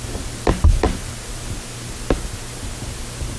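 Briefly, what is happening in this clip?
Sharp knocks and clicks from working a computer mouse at a desk.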